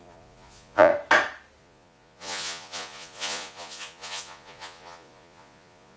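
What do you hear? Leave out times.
Kitchen clatter from handling food containers over a frying pan.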